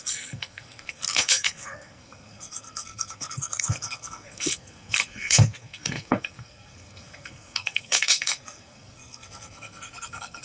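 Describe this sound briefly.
Chisel tip of a Mobee chalk marker rasping in short strokes across the drawing surface.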